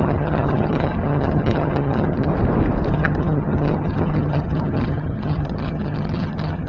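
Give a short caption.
Wind rushing over the microphone of a camera riding on a moving bicycle.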